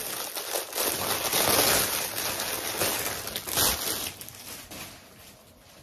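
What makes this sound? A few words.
plastic bag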